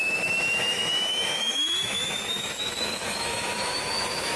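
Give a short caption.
Quadcopter drone's propellers whining loudly, several high tones over a rushing hiss.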